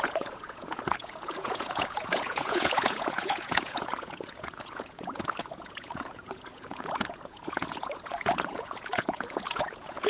Saint-Pierre-de-Manneville, France - High tide
The Seine river during the high tide. The river is going to the wrong way, towards Paris. During the low tide, there's a reversion.